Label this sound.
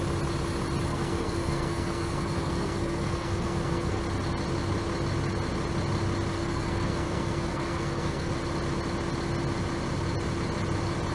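diesel engine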